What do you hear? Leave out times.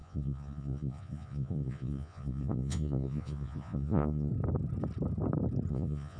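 Wind buffeting the microphone of a moving road bike.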